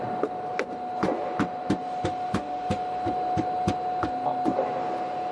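Metal control box being fitted by hand against a stainless-steel machine panel: a string of irregular sharp clicks and knocks, two to three a second, over a steady tone.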